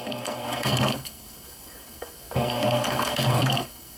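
Juki TL2010Q sewing machine stitching slowly in short bursts, stopping and starting twice, as it topstitches with heavy Tex 69 thread through many layers of leather, lining, interfacing and foam.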